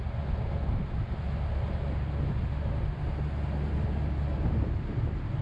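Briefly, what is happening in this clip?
Steady wind buffeting the microphone aboard a sailboat under way, a loud, even low rumble with no distinct events.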